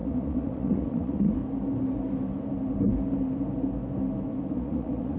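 A fork working at food on a plate, with a few soft taps and one sharper clink about two and a half seconds in, over a steady low appliance hum.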